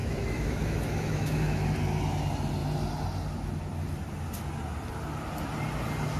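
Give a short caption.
Road traffic going by, with a double-decker bus passing close by.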